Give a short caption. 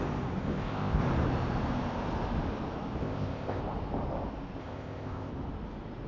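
City street traffic: a car passing on the road.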